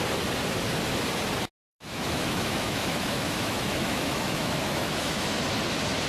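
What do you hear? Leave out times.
Iguazu Falls' Devil's Throat pouring.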